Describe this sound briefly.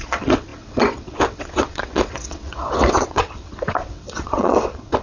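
Close-up eating sounds: crisp radish kimchi cubes (kkakdugi) crunched and chewed, many sharp crunches in quick succession, with a few longer, louder sounds of soup being taken from a wooden spoon.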